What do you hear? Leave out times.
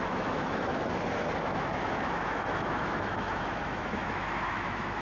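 Road traffic noise outdoors.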